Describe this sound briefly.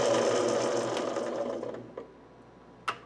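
Car alternator converted to a three-phase electric motor, run off three 12-volt batteries in series through a controller, spinning its belt drive and jackshaft with no load, since the chain to the rear wheel is not fitted.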